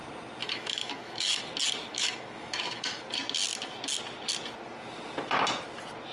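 Hand socket ratchet clicking in short strokes as it loosens a nut on a satellite-dish mount, then a single louder clunk near the end.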